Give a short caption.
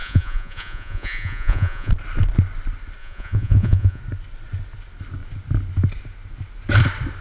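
Dull, irregular thumps of a person moving and stepping, picked up close by a body-worn action camera.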